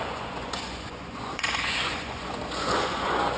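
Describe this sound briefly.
Goalie's skate blades scraping and carving on the ice as he pushes side to side across the crease, the scrape swelling and fading with each push, with three sharp knocks spread through it.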